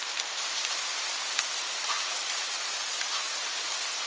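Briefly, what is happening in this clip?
Steady hiss with many light ticks and crackles scattered through it; no distinct bird calls stand out.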